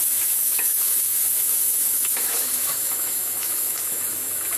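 Thin lentil-and-rice khichuri simmering in an aluminium pot with a steady hiss while a spoon stirs through it, with a few light clicks of the spoon on the pot.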